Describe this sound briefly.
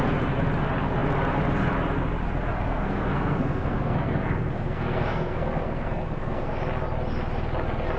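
Loud, steady drone of aircraft engines, a dense low rumble that holds without a break.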